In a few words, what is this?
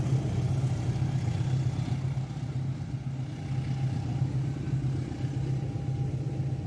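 train horn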